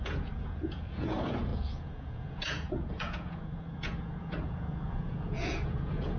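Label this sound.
wrench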